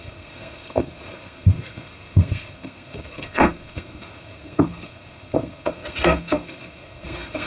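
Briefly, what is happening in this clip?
Small plywood blocks and long wooden rails being set down on a wooden workbench: scattered light wooden knocks and taps, about a dozen.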